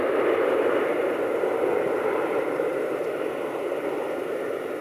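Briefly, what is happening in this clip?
Boeing 737-800's twin CFM56-7B turbofan engines at takeoff thrust as the airliner lifts off and climbs away.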